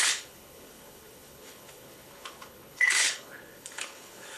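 DSLR shutter fired twice, about three seconds apart. Each shot opens with a short high beep.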